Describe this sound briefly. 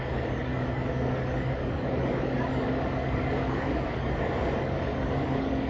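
Running sound inside a passenger car of a JR East E231-0 series electric train: a steady rumble of wheels on rail with the low hum of the motors. The motor tones climb slowly in pitch and grow a little louder over the stretch.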